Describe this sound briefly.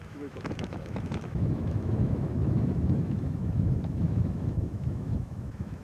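Outdoor camcorder recording of digging in wet soil: scattered clicks and knocks from the spade and from handling the mud-caked metal parts.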